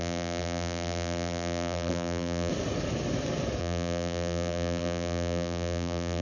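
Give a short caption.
Steady hum and hiss of a commercial gas cooking range, with fish frying in oil in a nonstick pan on a low flame.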